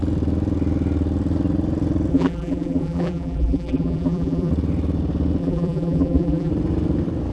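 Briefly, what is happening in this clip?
Yamaha Raptor 700R ATV's single-cylinder engine running at low speed close to the microphone, the throttle opening and easing off a few times.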